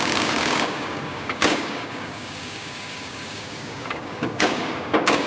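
Pneumatic impact wrench running in short bursts: a loud burst of about a second at the start, a sharp click about one and a half seconds in, then a quick run of clicks and short bursts near the end over a steady noise.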